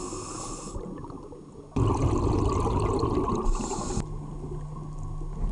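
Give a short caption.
Scuba diver breathing through a regulator.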